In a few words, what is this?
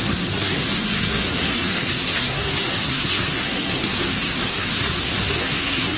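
ambient noise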